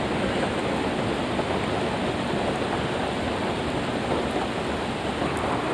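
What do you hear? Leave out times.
Heavy rain falling steadily in a downpour, an even hiss with no break.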